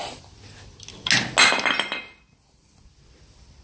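A few sharp metallic clinks and a short rattle, about one and a half seconds in, from a trailer hitch lock and coupling being handled.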